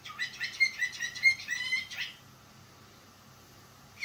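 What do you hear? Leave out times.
Cockatiel chirping and warbling.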